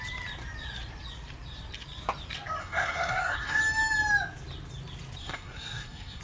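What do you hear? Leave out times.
Roosters crowing several times.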